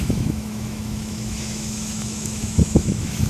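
Wind buffeting the microphone in irregular low gusts, heaviest at the start and again near the end, over a steady low hum.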